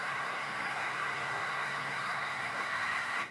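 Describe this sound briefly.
Ford 6.0 Power Stroke turbo-diesel V8 running, its steady turbo whistle and hiss the loudest part of the sound.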